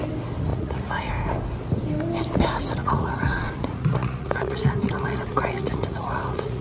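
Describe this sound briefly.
Hushed whispering and low murmuring of a church congregation standing in the pews, with scattered faint clicks and rustles.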